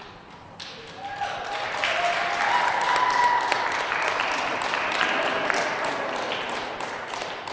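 Audience applause with some cheering voices, swelling about one and a half seconds in and tapering off toward the end.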